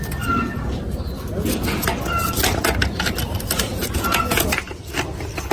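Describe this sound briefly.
Sharp metal clicks and clanks of a wrench on rusty bicycle parts as the rear derailleur and wheel are worked loose.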